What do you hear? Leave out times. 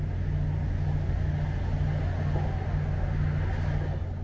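British Rail Class 769 train running, heard from inside the carriage.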